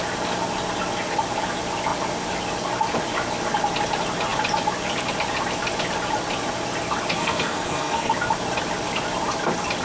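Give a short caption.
Fish tank equipment running with a steady electrical hum and water trickling, with scattered faint ticks and clicks throughout and a thin, steady high whine.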